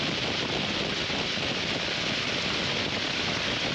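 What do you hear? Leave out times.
2003 Harley-Davidson V-Rod riding at a steady speed: a constant rush of wind over the microphone, with engine and road noise underneath and no change in pace.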